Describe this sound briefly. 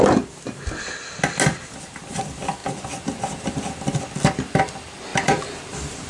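Screwdriver working the screws of a terminal block to clamp mains wires: scattered sharp clicks, short scrapes and small knocks of metal on plastic.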